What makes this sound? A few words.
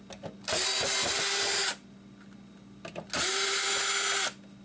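cordless drill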